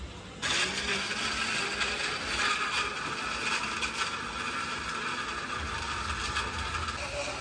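Electric countertop blender running steadily, blending red dragon fruit into fresh juice. It starts abruptly a little under a second in.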